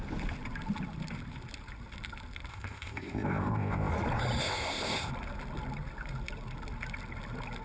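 Low running noise of a boat at sea, then from about three seconds in, underwater scuba breathing through a regulator: exhaled bubbles rush and gurgle loudly, with short hisses of inhaled air twice.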